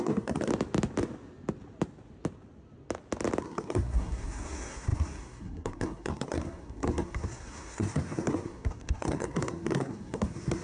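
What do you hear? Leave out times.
Fireworks display: rapid volleys of aerial shells bursting, sharp bangs and deep booms one after another.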